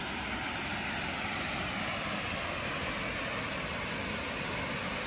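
Steady rushing roar of a waterfall, with no breaks or single events.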